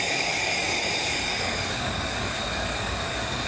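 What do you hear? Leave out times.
F-35B's F135 jet engine running, a steady high turbine whine over a broad rush of jet noise.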